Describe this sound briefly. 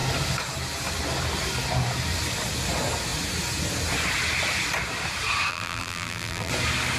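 Steady hiss of shop background noise with a low hum underneath, broken by a few light, sharp metal clicks as a steel bracket is handled and fitted against a car's front frame rail.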